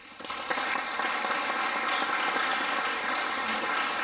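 Audience applauding, swelling over the first second and then steady.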